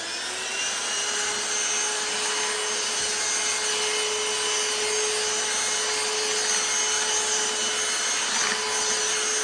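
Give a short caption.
Kessler K-9998 cordless stick vacuum cleaner running on a rug.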